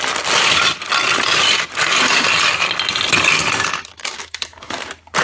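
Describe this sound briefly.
Clear plastic bag crinkling as it is shaken, with LEGO Duplo bricks clattering out onto a wooden floor.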